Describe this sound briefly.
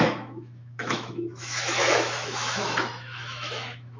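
Handling noises at a worktable: several short knocks and rustles.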